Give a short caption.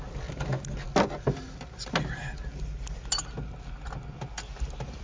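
Scattered clicks and knocks of harness buckles and cockpit fittings being handled inside a glider during pre-takeoff checks, over a low steady rumble.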